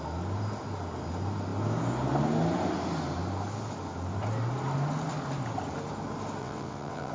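Off-road 4x4's engine running, its revs rising and falling in several slow swells.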